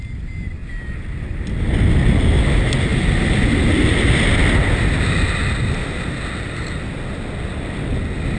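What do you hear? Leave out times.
Airflow buffeting a camera microphone carried by a paraglider pilot in flight.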